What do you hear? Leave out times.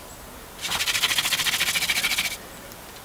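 Hand-drill friction fire: a wooden spindle spun between the palms grinds into a notched wooden hearth board under heavy downward pressure, making a fast, rhythmic scratching.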